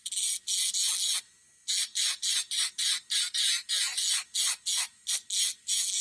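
Electric nail file with a ceramic bit grinding a sculpted acrylic nail in short repeated passes, a hissing rasp about two or three times a second, with a brief pause about one and a half seconds in. The bit is shaping the hardened acrylic product, not the natural nail.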